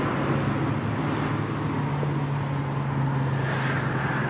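Steady rush of road traffic with a low engine drone under it, and a vehicle passing close about three and a half seconds in.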